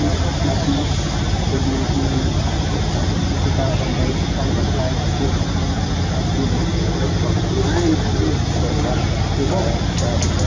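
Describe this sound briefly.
Insects keeping up a steady, high-pitched drone, with faint voices of people some way off.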